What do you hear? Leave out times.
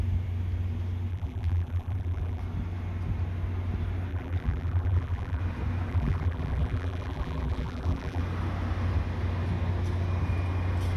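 Steady low mechanical hum of a standing stainless-steel passenger train, its onboard equipment running.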